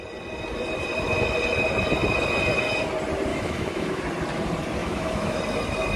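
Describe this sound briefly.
C1 class (Citadis) tram moving at close range.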